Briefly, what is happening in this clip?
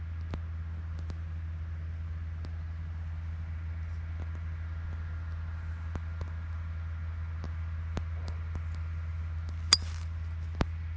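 A golf club striking a teed-up ball on a tee shot.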